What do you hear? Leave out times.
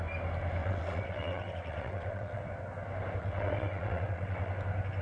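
Freight train hauled by a series 644 diesel-electric locomotive, moving away down the line, heard as a steady low rumble and drone.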